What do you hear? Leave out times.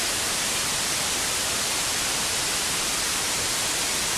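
Loud, steady static hiss, even and unchanging, with no tones, breaks or other sounds in it.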